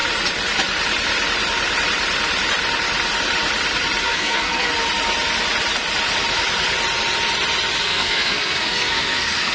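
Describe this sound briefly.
Band sawmill running steadily, its blade ripping lengthwise through a teak log, a constant rushing sawing noise over the machine's hum.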